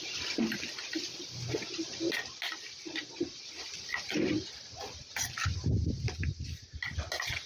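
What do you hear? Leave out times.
A metal spoon stirring and scraping a wet mix of chopped raw chicken giblets and onion in a stainless steel bowl, with scattered clinks of spoon on bowl.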